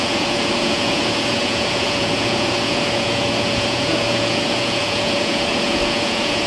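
Steady hiss of train-wash water jets spraying an electric train, with a steady whine underneath.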